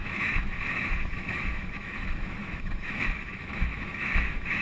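Wind rushing over the microphone of a camera worn by a rider on a galloping polo pony, with a rhythmic pulse about twice a second from the horse's stride.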